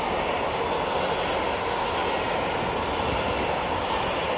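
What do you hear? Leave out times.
Freight train of container flat wagons rolling past at speed: a steady loud rumble of wheels on rail.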